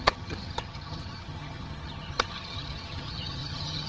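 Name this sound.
baseball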